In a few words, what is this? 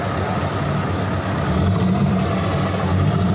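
truck engine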